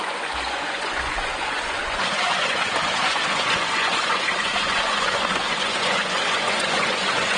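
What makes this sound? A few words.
stream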